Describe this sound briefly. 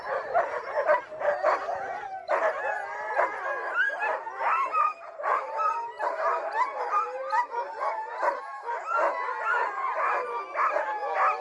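A pack of sled dogs howling and yipping together, many wavering high calls overlapping at once.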